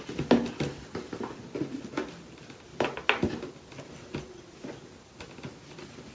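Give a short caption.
Tissue paper crinkling and rustling as a gift box is packed, with a series of short knocks and taps from things being handled and set down.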